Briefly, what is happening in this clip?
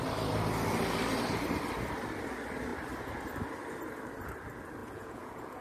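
A motor vehicle passes by.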